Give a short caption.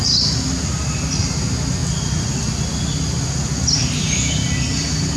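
Outdoor ambience.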